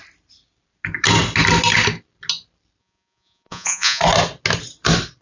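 Kitchen handling sounds during food preparation: short bursts of clattering and knocking in three or four groups, with silence between them.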